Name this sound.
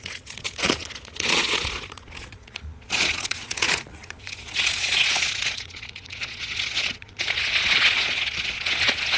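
candy wrappers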